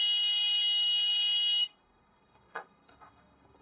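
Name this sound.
buzzer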